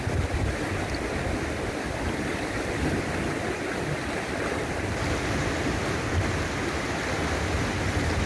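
Shallow river running over a gravel and pebble bed, a steady rushing and rippling of water. Wind buffets the microphone with low, uneven rumbles.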